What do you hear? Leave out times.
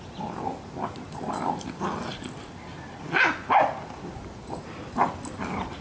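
Blue Heeler (Australian cattle dog) barking in a string of short barks.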